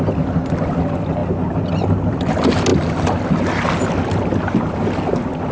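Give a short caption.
Motorboat underway on open water: a steady low engine hum under wind noise on the microphone.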